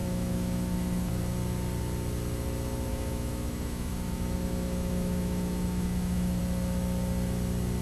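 Steady electrical mains hum: a stack of low buzzing tones under a constant hiss, with no other sound.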